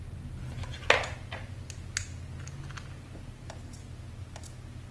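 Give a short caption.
A few scattered light clicks and taps of a small screwdriver and tiny screws against a metal parts tray.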